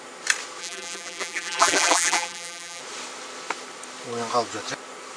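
Handling noise as the ice-fishing rod is reached for and taken in hand: a few sharp clicks, then a dense cluster of clicks and rustling about one and a half seconds in. A short murmured voice sounds near the end.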